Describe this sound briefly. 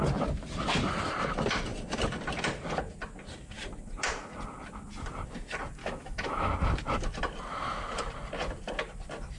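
Scattered light clicks and metal taps as bolts are started by hand into a new engine mount, with breathing close to the microphone.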